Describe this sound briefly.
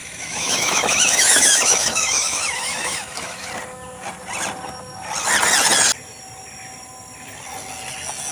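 WPL D12 RC pickup truck's small electric motor and gearbox whining as it crawls over dry leaves and rough ground.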